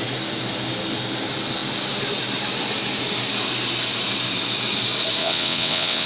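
CNC milling machine running: a steady high hiss with a faint high whine, growing somewhat louder toward the end.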